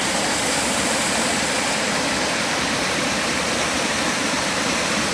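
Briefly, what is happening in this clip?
Water of a rocky stream cascading over and between boulders: a steady rushing sound.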